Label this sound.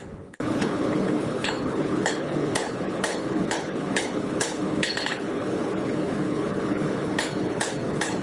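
hammer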